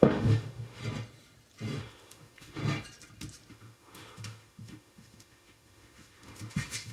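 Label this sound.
wheel rim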